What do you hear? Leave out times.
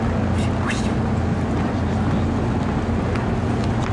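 City street ambience: a steady traffic rumble with indistinct voices and a few scattered short clicks.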